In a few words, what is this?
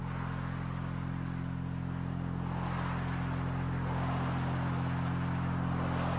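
traffic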